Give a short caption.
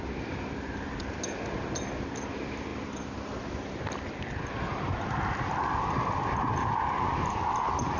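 A dog's collar tags jingling now and then in small scattered clicks, over low handling noise.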